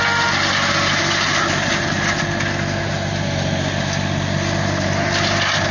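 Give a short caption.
Green Climber LV600 remote-controlled tracked mower's Kohler engine running steadily under load while its MDB forestry mulcher head shreds heavy brush, a dense shredding noise over the engine's drone.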